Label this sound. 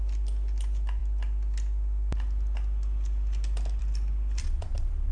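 computer keyboard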